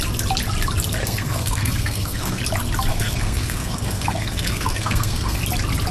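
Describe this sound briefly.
Water dripping from a leaking tap into a sink: many small, irregular plinks over a low steady rumble.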